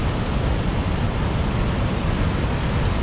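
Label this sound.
waterfall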